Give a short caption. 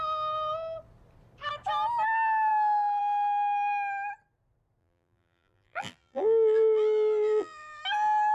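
Chihuahua howling.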